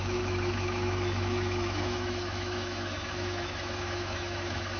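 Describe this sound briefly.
MIVA 250 M metal-cutting band saw: after a single knock.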